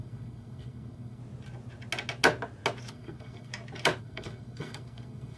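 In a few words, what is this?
heatsink screws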